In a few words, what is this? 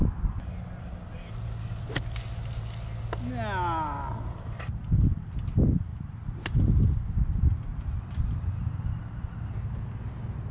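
golf club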